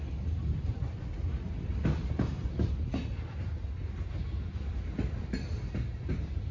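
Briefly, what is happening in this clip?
Loaded coal train's steel hopper cars rolling past with a steady rumble, their wheels clicking and knocking irregularly over the rail joints.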